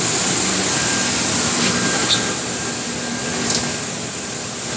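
Steady hiss and hum of workshop fans and blowers running. A low hum tone comes in for a few seconds in the middle, and there are two light clicks as battery plate groups are handled in a group inserting machine.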